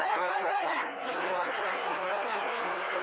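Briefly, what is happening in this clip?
CB radio receiver on channel 28 picking up distant skip stations: voices over the speaker, too garbled by the long-distance signal to make out.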